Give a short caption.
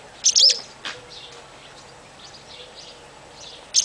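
Barn swallows twittering, with rapid chirps throughout.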